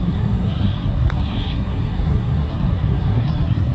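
A single light click of a putter striking a golf ball, about a second in, over a steady low rumble.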